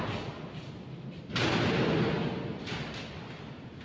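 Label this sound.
wooden thuds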